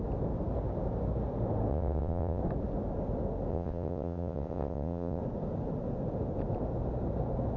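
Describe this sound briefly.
Steady, muffled rumble of wind and road noise picked up by a bicycle-mounted camera riding through city traffic, with a few faint clicks scattered through it.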